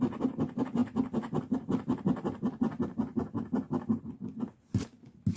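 A coin scraping the coating off a paper scratch-off lottery ticket in rapid back-and-forth strokes, about ten a second. The scraping stops about four seconds in, followed by two short taps.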